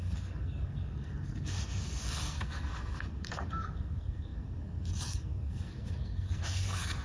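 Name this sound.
paper pages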